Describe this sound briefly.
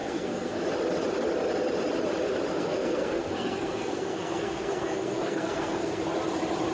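Interior of a streetcar in motion: a steady running hum of the car's motors and wheels on the rails, with a constant low tone underneath.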